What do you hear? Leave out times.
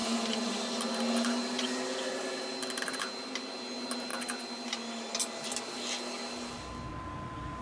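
Small repair tools clicking and tapping on an opened iPhone 6's metal frame and internals, in scattered sharp ticks over a faint wavering hum.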